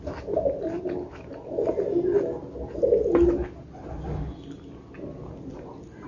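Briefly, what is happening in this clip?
Eating by hand close to the microphone: soft chewing and small mouth and finger clicks as rice and bagoong are picked up and eaten.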